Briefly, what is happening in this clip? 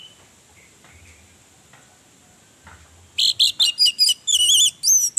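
Orange-headed thrush singing loudly.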